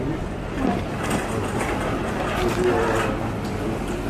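A single sharp knock of a hard plastic detergent tub being handled, about a second in. Beneath it runs the hum of a large store with indistinct voices of other shoppers, swelling briefly near the end.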